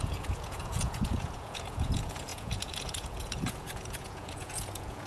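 Hoofbeats of a pair of Percheron draft horses walking on soft, worked dirt, dull irregular thuds, with the clinking and jingling of their metal harness hardware.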